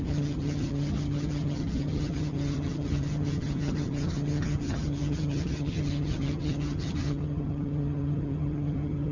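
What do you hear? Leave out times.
Coarse-grit sandpaper rubbed by hand in quick back-and-forth strokes along a wooden shovel handle, stripping off its weathered varnish. The sanding comes in long spells.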